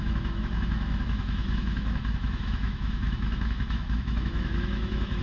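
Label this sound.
ATV engine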